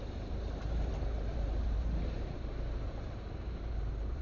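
Honda CBR150R motorcycle being ridden: a steady low rumble of wind on the microphone with the single-cylinder engine running underneath. The rumble swells about a second in and eases off again near the end.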